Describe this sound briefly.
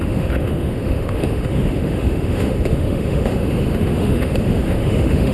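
Steady wind buffeting and road rumble on the microphone of a GoPro HD Hero mounted on a moving vehicle.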